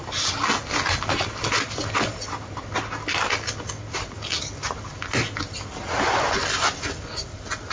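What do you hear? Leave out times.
Fabric of a Wellensteyn Schneezauber jacket being cut and torn apart: an irregular run of snips and rips, some of them drawn out.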